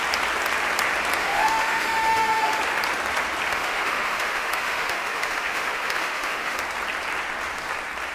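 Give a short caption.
Large audience applauding steadily in a concert hall: a dense, even patter of many hands clapping that holds for the whole stretch.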